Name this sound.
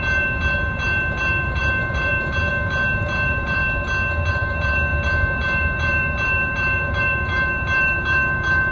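crossing bell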